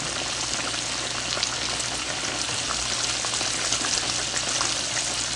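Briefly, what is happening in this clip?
Floured chicken pieces frying in hot grapeseed oil in a cast-iron skillet: a steady sizzle full of small crackling pops.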